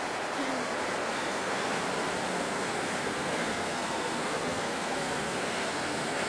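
Waterfall in heavy flow: a steady rush of white water pouring over rock, with no let-up.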